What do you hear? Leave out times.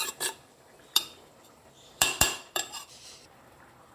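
A spatula stirs flattened rice (aval) in a metal pot, scraping and knocking against the pot in irregular strokes.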